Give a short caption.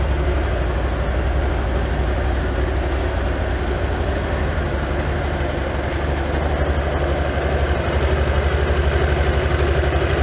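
Honda DN-01's 680 cc V-twin idling steadily while the bike stands still.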